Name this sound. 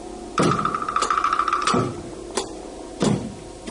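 percussion ensemble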